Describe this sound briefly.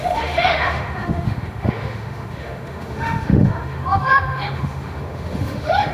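Children shouting and calling to each other during a football game.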